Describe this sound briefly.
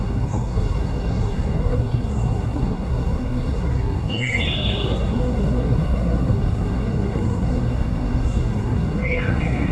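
Wood thrush singing.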